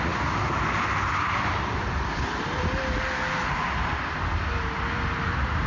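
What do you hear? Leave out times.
Distant jet airliner climbing away after takeoff.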